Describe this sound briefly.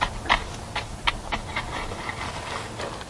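Steel bow rake scraping and knocking through dry, hard clods of broadforked soil.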